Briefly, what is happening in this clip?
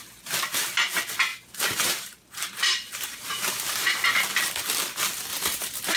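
Clear plastic wrap crinkling and rustling in irregular bursts as it is pulled off the extractor's metal legs, with occasional sharp metallic clinks of the legs being handled.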